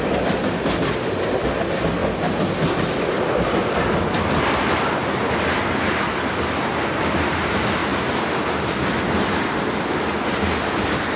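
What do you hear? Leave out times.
Freight train tank cars rolling past, steel wheels clicking and rumbling steadily on the rails.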